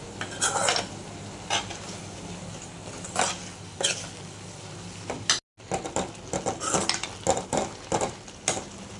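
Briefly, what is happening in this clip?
Metal ladle stirring greens into gravy in a metal pan, with irregular clinks and scrapes against the pan's sides and bottom. A steady low hum runs underneath.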